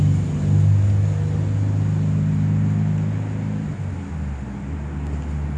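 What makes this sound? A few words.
vehicle engine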